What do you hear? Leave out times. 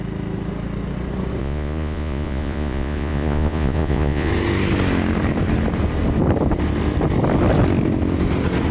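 A vehicle engine running on the move, with wind noise on the microphone.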